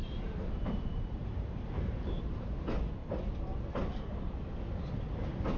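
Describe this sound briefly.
Express passenger train running across a riveted steel girder rail bridge. A steady heavy rumble is broken by irregular sharp clacks of the wheels over rail joints.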